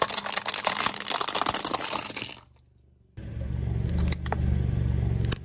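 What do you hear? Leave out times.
A car's tyre rolling slowly over objects on concrete and crushing them: the engine runs low while the objects give way in runs of sharp crackling and snapping, in several short takes cut together.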